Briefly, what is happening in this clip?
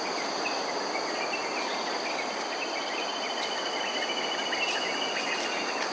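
Steady high-pitched insect drone with scattered short bird chirps over outdoor background noise.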